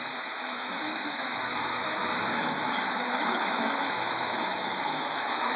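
Three-rail O-gauge toy electric train running around its track: steady noise of its motor and wheels on the metal rails.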